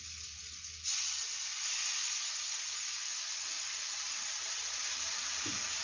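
Water poured into hot mustard oil in an aluminium kadai of frying hog plums. A quieter frying sizzle jumps about half a second in to a sudden loud hiss, which holds steady as the water hits the hot oil and steams.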